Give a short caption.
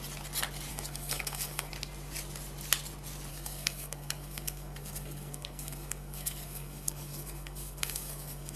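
Paper being worked by hand for a paper toy.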